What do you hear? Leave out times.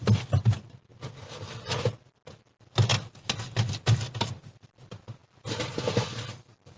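Wet clay being scooped by gloved hands from a bucket and slapped and pressed onto an iron stove: irregular wet pats, squelches and scrapes, with a few sharper slaps standing out.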